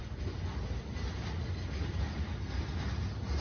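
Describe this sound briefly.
CSX freight train of covered hopper cars rolling past close by: a steady low rumble of steel wheels on rail with a clickety-clack of the wheels over the rail joints.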